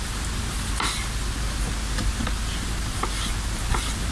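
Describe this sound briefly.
Knife cutting vegetables on a wooden cutting board: a few faint, sparse taps of the blade on the board.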